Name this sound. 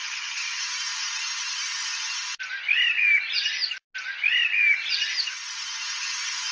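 birdsong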